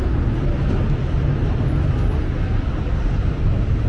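Steady low rumble of street traffic with faint voices mixed in.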